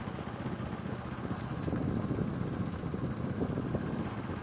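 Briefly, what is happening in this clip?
Wind rushing over the microphone while riding in a moving vehicle, over a steady low rumble.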